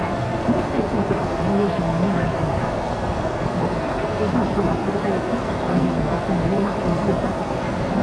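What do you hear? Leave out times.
Car cruising at highway speed heard from inside the cabin: steady road and engine noise, with muffled, low talking running underneath.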